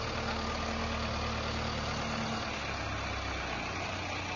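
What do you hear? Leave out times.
A heavy diesel vehicle engine running.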